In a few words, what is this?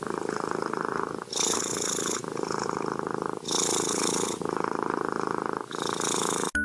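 cat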